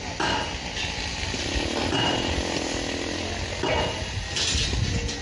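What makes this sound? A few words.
rebar tying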